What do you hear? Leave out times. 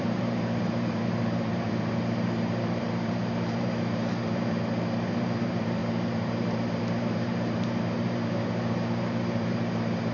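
Steady low mechanical hum with a faint high-pitched whine over it, the level unchanging.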